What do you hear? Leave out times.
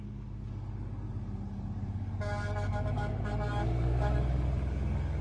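Semi-truck air horns blowing in several loud bursts, some held and some chopped into quick repeated toots, over the steady low rumble of big-rig diesel engines rolling past.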